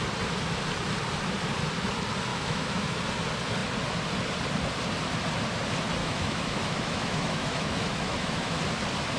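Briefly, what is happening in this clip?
Small cascading waterfall tumbling over rock ledges into a river pool, heard close up from a kayak at its foot.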